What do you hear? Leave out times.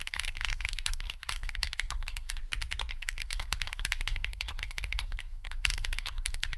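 Fast, continuous typing on an Akko ACR Pro 75 gasket-mount keyboard with an aluminium plate and lubed Akko CS Jelly Black linear switches.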